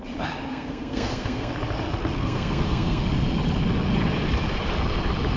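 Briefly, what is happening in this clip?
A mountain bike (Specialized Status 160) riding fast down a dirt trail: wind rushing over the camera microphone with knobby tyres rolling and the chain and frame rattling over bumps.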